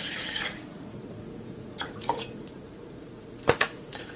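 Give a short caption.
Kitchen handling sounds.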